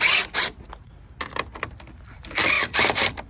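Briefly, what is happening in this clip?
Milwaukee cordless impact ratchet spinning 10 mm bolts loose in short bursts.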